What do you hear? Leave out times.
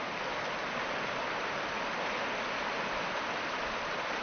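Fast-flowing river rushing over rapids.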